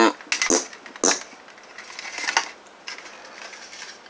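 Hard plastic parts of a transforming toy robot snapping together: two sharp clicks about half a second apart, then faint rustling of the parts being handled.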